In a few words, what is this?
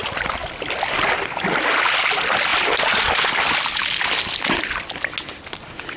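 wading footsteps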